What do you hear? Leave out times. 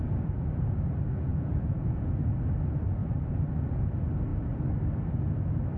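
Steady, even low drone of airliner jet engine noise, a deep rumble with no changes in pitch or level.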